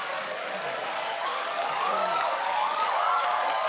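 Studio audience applauding and cheering. Voices call out over the clapping from about halfway through.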